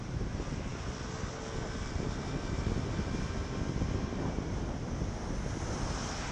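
Wind buffeting the microphone of a camera on a moving bicycle, over the hiss of tyres and passing motor traffic on a wet road, with the hiss swelling near the end.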